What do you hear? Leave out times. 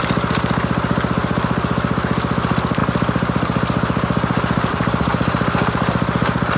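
Small engine running steadily at a constant speed, most likely the engine-driven water pump that feeds the high banker.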